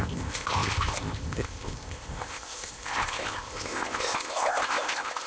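Wading footsteps through shallow river water: irregular splashing and sloshing of legs and boots in the current, over a low rumble that fades out about halfway through.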